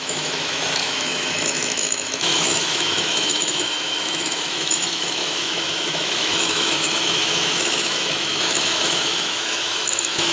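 Handheld electric mixer running steadily, its twin wire beaters creaming a block of butter in a glass bowl. The motor's pitch shifts slightly about two and a half seconds in.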